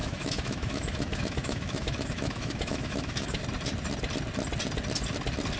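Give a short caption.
A 1954 AKITU Type 2MB single-cylinder oil and diesel-fuel stationary engine running steadily.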